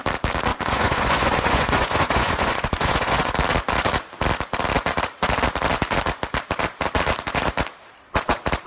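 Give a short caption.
A long run of firecrackers laid on the ground, going off in a rapid, continuous crackle of bangs.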